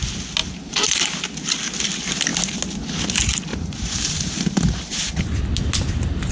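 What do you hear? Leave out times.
Dead wood branch, levered between two tree trunks, cracking and snapping as it breaks into firewood.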